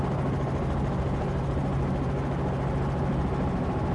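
Helicopter engine and rotor heard from inside the cabin in flight: a loud, steady drone with a constant low hum.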